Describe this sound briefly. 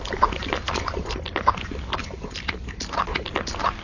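A small steel trowel working wet concrete in a shallow tray: a quick, irregular run of wet slapping and scraping strokes as the mix is spread and smoothed.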